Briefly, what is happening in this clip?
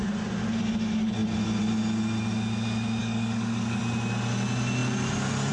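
Turbocharged Mazda RX3 race car's rotary engine under hard acceleration, heard from inside the cockpit: its note climbs in pitch and drops back at each gear change.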